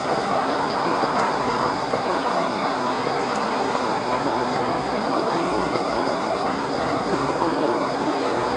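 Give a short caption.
Steady rushing outdoor background noise with a faint, high, continuous trill.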